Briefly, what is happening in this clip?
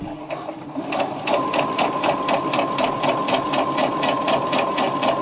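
Brother sewing machine stitching through two thicknesses of cotton fabric.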